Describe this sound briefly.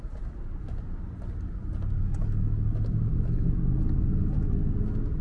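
Street traffic rumbling.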